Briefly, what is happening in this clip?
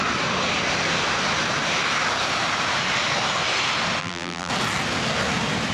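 An English Electric Lightning's twin Rolls-Royce Avon turbojets at full power during a fast taxi run.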